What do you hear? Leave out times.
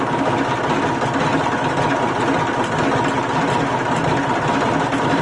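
Forklift engine idling steadily, with a thin, even whine running through it.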